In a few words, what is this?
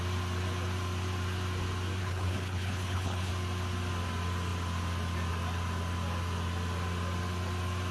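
car engine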